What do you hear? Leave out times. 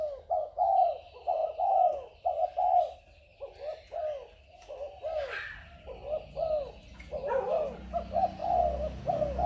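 Spotted doves cooing over and over in a steady run of short, low coos.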